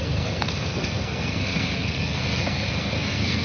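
A tractor engine running with a steady low rumble, plus a faint steady high whine.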